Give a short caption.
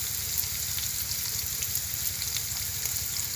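Onion, tomato and spice masala frying in ghee in an aluminium pot over a wood fire, sizzling steadily.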